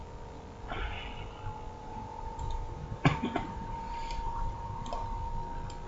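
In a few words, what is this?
computer mouse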